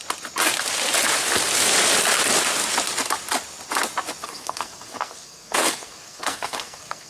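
An egrek, a hooked sickle on a long pole, cuts into the crown of an oil palm during harvest, making crackling, crunching and rustling as it goes through the fibrous fronds. The sound is densest for about two and a half seconds starting about half a second in, then thins to scattered sharp cracks, the loudest about five and a half seconds in.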